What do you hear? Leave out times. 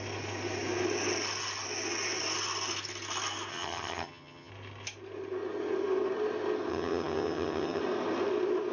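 Metal lathe running while a twist drill fed from the tailstock bores into a spinning cast aluminium pulley blank, the drill cutting with a steady scraping, rasping noise over the machine's hum.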